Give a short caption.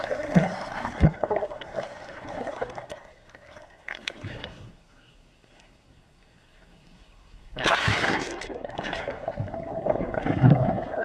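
Water heard from under the surface: scattered knocks and clicks.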